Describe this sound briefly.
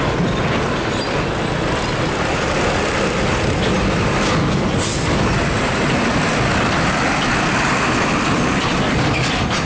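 Heavy diesel trucks passing close by on a busy road, container tractor-trailers and a tow truck among them: engines running and tyres rolling, loud and steady.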